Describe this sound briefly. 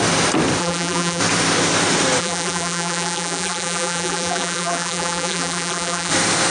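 Steady machine-shop background noise, an even hiss over a low hum of running equipment.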